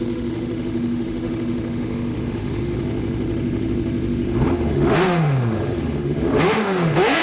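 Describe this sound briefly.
1987 Honda Hurricane 600's big-bore inline-four engine through a Muzzy full race exhaust, idling steadily.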